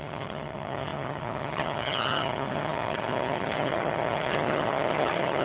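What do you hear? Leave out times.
Walker railmotor 91RM, powered by twin Gardner 8LW diesel engines, approaching and passing close by: a steady engine hum that grows louder as it nears, with a few wheel clicks over the rail joints.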